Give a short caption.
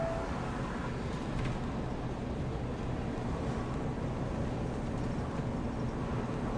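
Heavy motorhome driving: steady engine hum and road noise, swelling a few times.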